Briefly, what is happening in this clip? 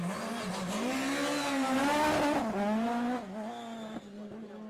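Peugeot 306 Maxi rally car's high-revving four-cylinder engine at full throttle on a hill climb, its pitch climbing and dropping again and again through gear changes and lifts.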